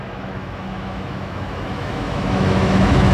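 Class 66 diesel locomotive approaching, its two-stroke V12 engine giving a steady low drone that grows steadily louder, with a rushing noise building over the last couple of seconds.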